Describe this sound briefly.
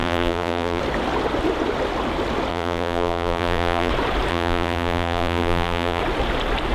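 Shallow, rocky creek flowing.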